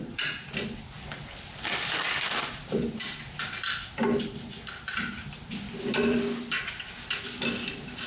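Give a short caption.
Steel rear drum-brake parts being handled and fitted to the backing plate: scattered metallic clinks, taps and scrapes as a brake shoe and its hardware go on.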